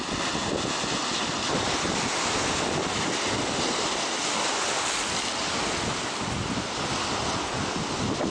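North Sea waves breaking and washing against a sloping stone seawall: a continuous rush of surf, with a louder crash about halfway through. Wind buffets the microphone with a low rumble.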